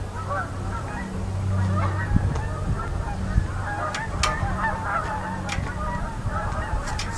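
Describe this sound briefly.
A flock of domestic fowl calling, with many short overlapping calls, over a low steady hum and a few sharp clicks.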